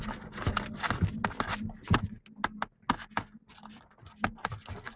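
Irregular clicks and knocks, some in quick clusters: handling noise from a camera being carried while walking, over a faint steady low hum.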